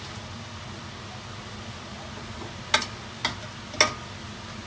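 A metal spoon knocks three times against a stainless steel pot while noodles are stirred, the knocks about half a second apart in the second half, over a steady low hum.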